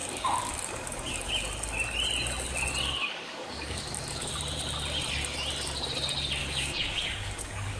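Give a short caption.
Small birds chirping over and over, in short quick calls, with a knife tapping against a wooden cutting board as chilies and shallots are sliced.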